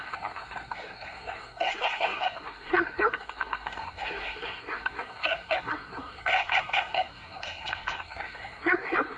Fuyang Eco Park, Taipei City, Taiwan - Frogs chirping
In the park, Frog sound, Ecological pool
Zoom H2n MS+XY